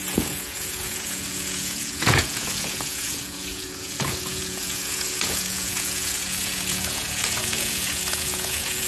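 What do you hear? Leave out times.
Bacon frying in a pan over a campfire.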